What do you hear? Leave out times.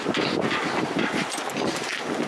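Footsteps on pavement with handheld-camera handling noise: irregular light clicks and scuffs over a faint steady outdoor hiss.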